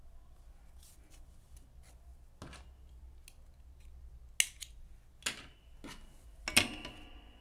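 Handling of a crochet piece and its tools while yarn ends are woven in: a scatter of soft clicks and taps, with two sharper ones about four and a half and six and a half seconds in. The later one is a metallic clink that rings briefly.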